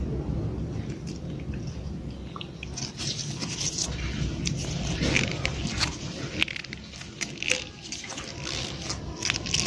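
Kittens licking and lapping at a squeezed tube of creamy tuna cat treat: a run of small wet smacks and clicks, thicker from about two and a half seconds in and thinning out near the end.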